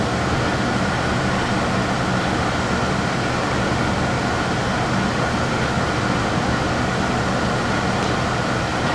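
Steady whirring hum of running machinery, with a faint steady high tone over it.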